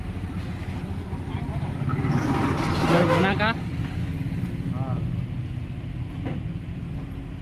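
An engine running steadily, a low hum under the whole stretch, with brief shouts of men's voices around two and a half to three and a half seconds in and a short call near the middle.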